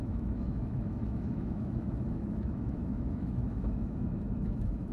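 Steady low rumble of a car cruising at highway speed, heard from inside the cabin: road and engine noise.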